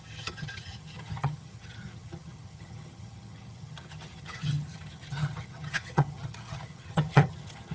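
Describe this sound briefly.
Subwoofer driver being handled, turned over and set back into its wooden, carpeted enclosure.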